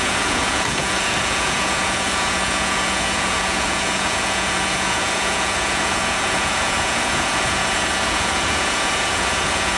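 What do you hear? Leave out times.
Roomba robot vacuum running, heard from on top of it: a steady motor and fan hum with several steady whining tones.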